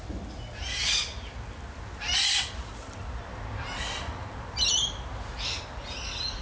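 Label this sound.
bird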